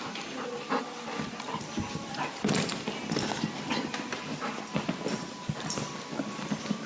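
A big dog moving about: many small scattered clicks and taps, with one louder knock about two and a half seconds in.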